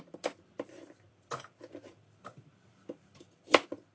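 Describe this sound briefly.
Kitchen knife cutting apples on a cutting board.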